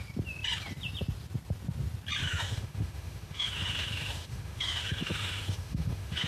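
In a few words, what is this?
raccoon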